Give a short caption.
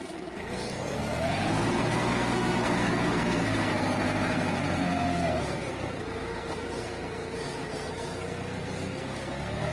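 Linde forklift engine running and changing speed as the truck manoeuvres, with its pitch wavering up and down.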